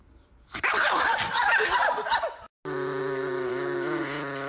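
An angry chihuahua snarling and growling: a harsh, ragged snarl for about two seconds, then, after a sudden cut, a steady held growl that stops abruptly near the end.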